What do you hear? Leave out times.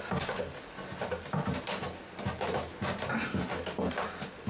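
Irregular knocks and clicks from hands working on and fastening the wooden panels of a pet-house cabinet.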